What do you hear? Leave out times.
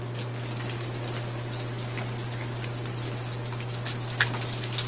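Melting ice-storm glaze dripping and pattering down from ice-coated trees, many small drops and ice bits ticking over a steady hiss.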